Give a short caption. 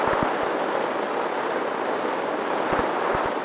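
Airflow rushing over the microphone of a model FPV plane's onboard camera during a low landing approach.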